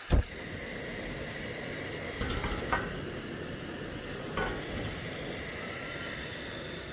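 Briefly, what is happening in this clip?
Steady hissing sizzle from a pot over the cooking fire.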